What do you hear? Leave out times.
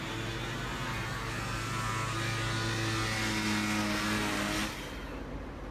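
A Ridgid power tool fitted with a scraper attachment running against painted wood trim.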